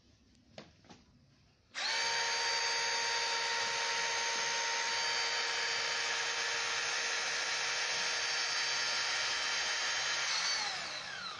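Lukas SP 333 E2 battery-powered hydraulic rescue spreader: its electric motor and hydraulic pump start suddenly about two seconds in and run with a steady whine while the spreader arms open. Near the end the motor winds down, its pitch falling.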